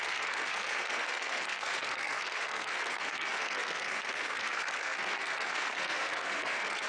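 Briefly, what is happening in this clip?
A large theatre audience applauding steadily, a warm, sustained ovation with no let-up.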